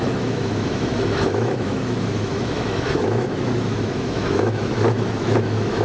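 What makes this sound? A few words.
truck engine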